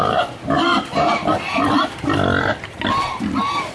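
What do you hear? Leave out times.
Several pigs grunting and squealing, one call after another, as they crowd around to be fed.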